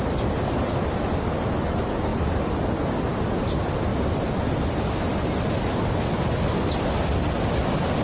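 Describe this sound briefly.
Steady high-pitched insect chorus from the bush.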